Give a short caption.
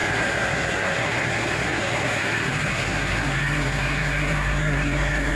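Standby generator set's engine running loudly and steadily with no load: its built-in cool-down run, which keeps it going a few minutes after the load has gone back to the mains.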